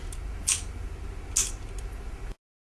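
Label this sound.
click pen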